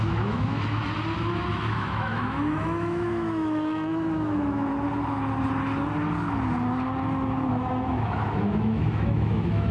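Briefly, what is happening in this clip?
Two Nissan 350Z drift cars sliding in tandem: engines revving up and down as the throttle is worked, over a steady hiss of tyres skidding and squealing.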